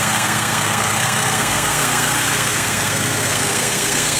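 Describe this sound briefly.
Wolf-Garten riding mower's engine running steadily while it mows grass, loud throughout.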